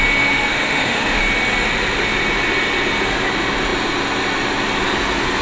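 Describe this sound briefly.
Tacklife S10 Pro robot vacuum running on a hard floor in mopping mode: a steady whir from its suction fan with a thin, high, constant whine.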